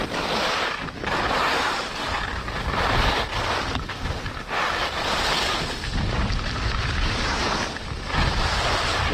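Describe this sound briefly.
Wind buffeting the microphone of a skier's body-worn camera during a fast run, mixed with the hiss and scrape of skis on firm, fast snow.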